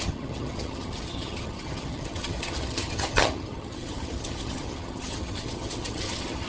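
Plastic wrapping crinkling and crackling, with light scrapes on a polystyrene packing tray, as wrapped statue parts are handled and lifted out; one louder crackle comes about three seconds in.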